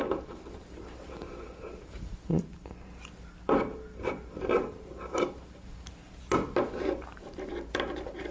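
Irregular metallic clinks and taps as an adjustable wrench is handled and fitted against the steel frame and standoff nut of a 1920s Monroe mechanical calculator while a standoff is tightened; the loudest knocks come about three and a half and six and a half seconds in.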